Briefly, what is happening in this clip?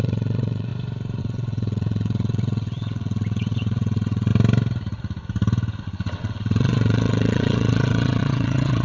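Single-cylinder Honda Supra motorcycle engine of a homemade three-wheeled cargo vehicle running steadily while pulling a heavy load of cut grass.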